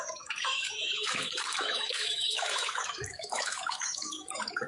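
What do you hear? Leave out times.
Water splashing and sloshing in a shallow net crowded with live fish as hands work through them, in many short, irregular splashes.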